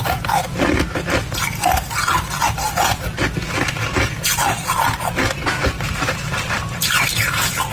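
Frozen yellow ice pieces being crunched and chewed in the mouth: a dense, irregular run of sharp cracks and crunches.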